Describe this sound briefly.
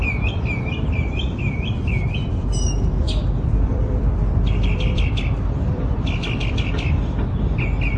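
Songbirds singing.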